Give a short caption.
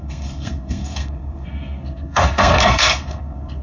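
Tableware being gathered up off a glass coffee table onto a wooden tray: a few light clicks.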